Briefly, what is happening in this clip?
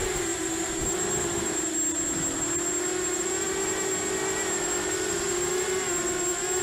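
Quadcopter's electric motors and propellers heard close up from its onboard camera.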